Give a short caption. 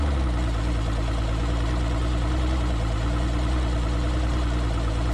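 2006 Mercury Optimax 225's two-stroke V6 outboard engine idling steadily, running after its vacuum fuel lift pump was rebuilt.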